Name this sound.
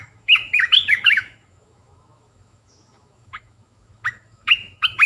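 bulbul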